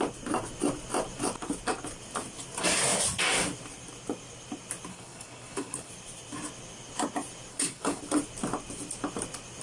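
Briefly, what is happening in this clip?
A three-gang light switch and its plastic cover plate being closed up onto a utility box: irregular clicks, taps and scrapes of plastic and metal with a screwdriver.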